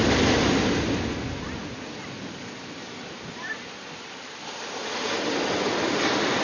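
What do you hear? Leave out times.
Ocean waves breaking on a sandy beach and washing up the shore in slow surges that swell and fade.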